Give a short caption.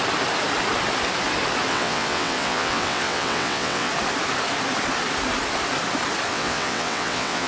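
Creek water rushing over rocks.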